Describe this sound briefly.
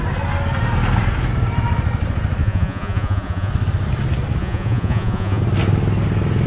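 A motor vehicle engine running nearby.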